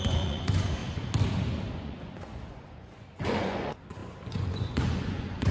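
A basketball being dribbled on a hardwood court, with repeated bounces and the short, high squeaks of sneakers as players move and cut.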